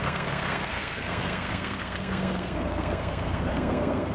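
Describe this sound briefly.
Car engines running at low revs, their pitch rising and falling as they move off.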